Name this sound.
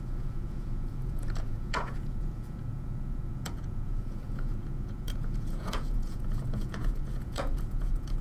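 small parts handling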